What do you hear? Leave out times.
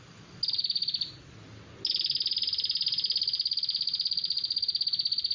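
Belalang kecek (a katydid) calling with a steady high buzz.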